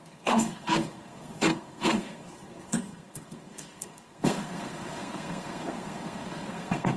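The promo video's soundtrack is not heard. Instead there are a few short, sharp knocks and taps in a quiet room, then a steady hiss that comes up suddenly about four seconds in, and a quick run of clicks near the end.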